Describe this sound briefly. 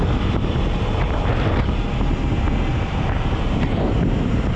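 Heavy wind blasting a helmet-mounted camera microphone as a Honda XRE300 is ridden at high speed, with its single-cylinder engine running underneath.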